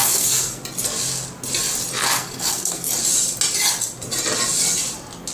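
A metal spoon stirs dried corn kernels in an aluminium pressure cooker, scraping the pot bottom as the kernels rattle round, mixing them with oil, turmeric and salt before popping.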